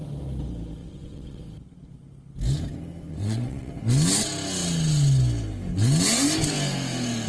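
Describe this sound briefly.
BMW E36 coupe's exhaust as the engine is blipped repeatedly, the pitch rising and falling with each rev. For the first part it breathes through the stock muffler.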